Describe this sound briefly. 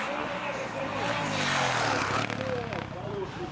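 Motocross motorcycle engines revving, the pitch rising and falling over and over as the bikes accelerate, jump and back off, with several bikes heard at once.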